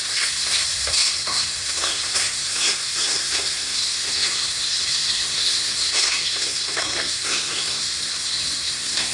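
Sliced shallots, garlic and red chilli sizzling steadily in hot oil in a wok, with the scrape and clack of a metal spatula stirring them now and then.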